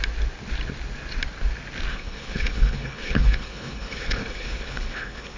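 Skis sliding and turning over snow in a steady swishing hiss, with a low rumble underneath and scattered sharp clicks, the loudest about three and a half seconds in.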